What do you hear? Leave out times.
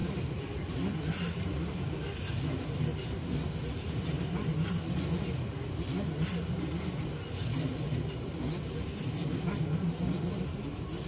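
Madrid Metro electric train braking.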